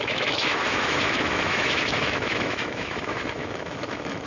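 Motorboat running at speed, its engine and the water noise blending with wind buffeting the microphone in a dense, steady rush.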